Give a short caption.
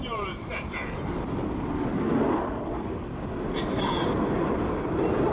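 Jet noise from a formation of T-50 jets, each driven by a single turbofan, flying an aerobatic display.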